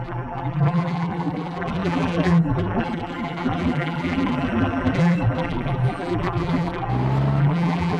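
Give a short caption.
Diesel engine of a Mitsubishi Fuso ten-wheel dump truck running under load, its pitch rising and falling repeatedly as it revs, with a few short air hisses.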